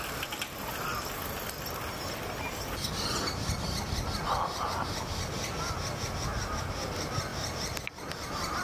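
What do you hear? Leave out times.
Wild birds calling: short repeated call notes come and go.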